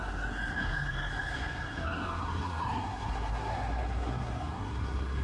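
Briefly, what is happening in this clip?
Emergency-vehicle siren in a slow wail: the pitch rises, holds high.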